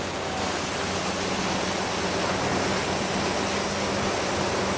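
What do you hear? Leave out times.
Steady rushing of bulk coal pouring from a floating crane barge's conveyor chute into a ship's cargo hold.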